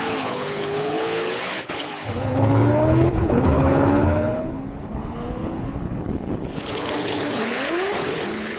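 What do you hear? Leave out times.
Race car engines accelerating hard on a drag strip.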